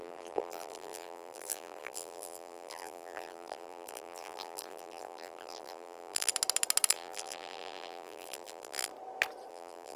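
Scattered metallic clinks and taps from steel greenhouse framing tubes and hardware being handled. About six seconds in comes a quick run of about ten loud, evenly spaced clicks from a ratchet wrench.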